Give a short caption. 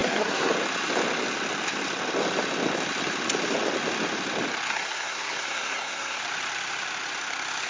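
Vintage Massey Ferguson tractor engine running steadily while pulling a mounted plough through the soil.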